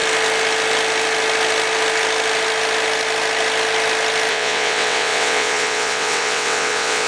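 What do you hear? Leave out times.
New four-cylinder diesel engine running steadily under load, driving an irrigation pump through a driveshaft and right-angle gearhead, with a steady pitched hum over the engine noise.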